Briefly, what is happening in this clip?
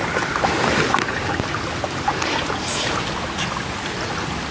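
Shallow creek water trickling over stones, a steady wash.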